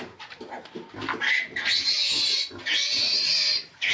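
Newborn piglet squealing while held for handling, two long, loud, high squeals starting about two seconds in.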